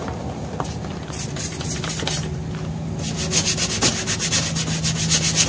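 A stiff plastic scrub brush scrubbing a wet, soapy vinyl golf-cart seat. The quick back-and-forth strokes are sparse at first, then become a fast, even scrubbing rhythm about halfway through.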